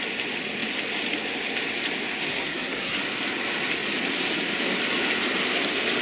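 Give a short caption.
Model train running on the layout's track: a locomotive hauling a rake of Pullman coaches makes a steady rolling whir.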